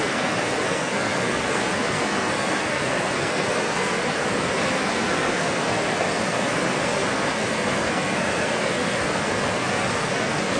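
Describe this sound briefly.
Waterfall sliding down a broad, sloping rock slab into a pool: a steady, even rushing of water with no change in level.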